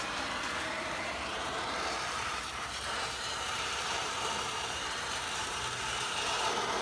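Oxy-fuel welding torch flame hissing steadily while it heats a cast bronze gate for fluxing with borax. The sound stops abruptly near the end.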